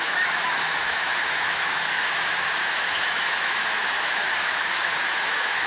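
Water curtain fountain pouring down in a steady sheet, a loud continuous rush of splashing water.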